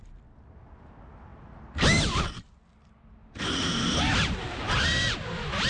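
FPV quadcopter's brushless motors whining in throttle bursts: a short loud punch about two seconds in that sweeps up and down in pitch, a brief near-silent dip, then repeated bursts from about three and a half seconds in, the last held at a steady pitch. A few sharp clicks at the very start.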